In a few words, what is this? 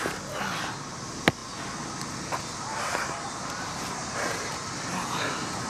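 skatepark ambience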